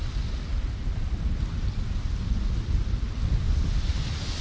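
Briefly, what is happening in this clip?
Rushing water and wind from a 60-foot offshore racing yacht sailing fast through a rough sea at around 20 knots: a steady rush of spray and sea with a deep rumble and wind buffeting the microphone.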